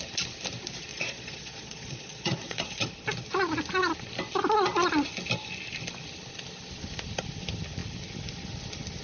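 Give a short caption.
Eggs sizzling in oil in a nonstick frying pan.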